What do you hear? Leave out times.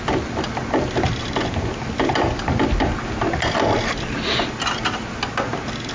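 A screwdriver driving a sheet-metal screw into a microwave oven's magnetron mounting flange by hand, the screw cutting its own thread in the metal. Irregular small clicks and scraping of metal on metal, with a few sharper clicks.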